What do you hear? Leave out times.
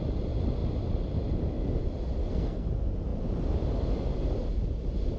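Wind rushing over a skydiver's camera microphone high in the air: a loud, steady low rush of wind noise.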